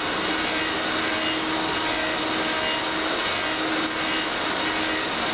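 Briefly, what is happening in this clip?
Elio Valeri 4M/65E wood copy lathe machining wooden workpieces: a steady, dense hiss of wood being worked, with a steady hum from the machine underneath.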